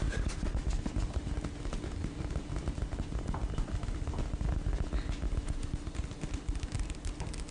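Fingers tapping and scratching on a paperback book's cover held close to the microphone: many quick, irregular taps with a deep thump to them.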